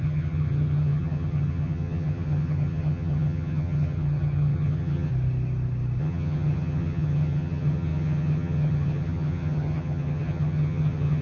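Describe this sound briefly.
ATV engine running steadily while riding a dirt trail.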